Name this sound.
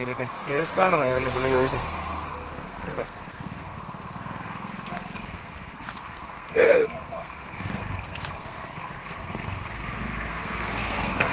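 speech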